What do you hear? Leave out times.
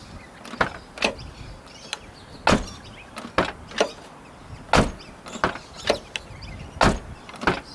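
Rear door of a 2010 Nissan Pathfinder being shut and opened again by its newly replaced outside handle.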